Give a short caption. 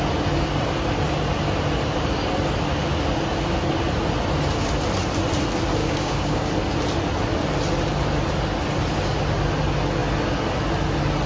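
Interior running noise of an MTR CRRC Qingdao Sifang Q-Train electric multiple unit on the move: a steady rumble of the car on the track with a constant low hum.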